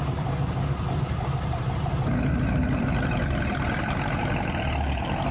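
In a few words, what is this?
car engine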